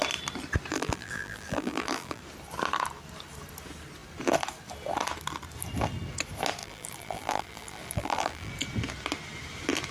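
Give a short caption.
Slate pencils bitten and chewed close to the microphone.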